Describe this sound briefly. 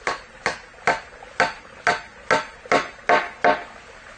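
A hand tool striking wood again and again.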